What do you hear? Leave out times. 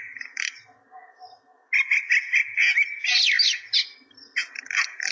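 Small birds chirping.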